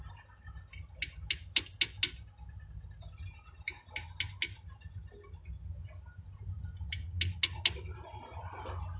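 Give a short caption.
Light metal-on-metal taps seating a new oil seal into a Mercedes-Benz Actros steering gear box, struck gently in quick bursts of three to five with pauses between, so that the seal goes in square rather than crooked.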